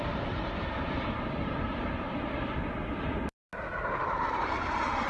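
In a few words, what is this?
jet aircraft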